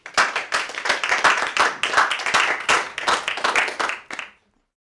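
Small audience applauding, a dense patter of hand claps that cuts off suddenly about four and a half seconds in.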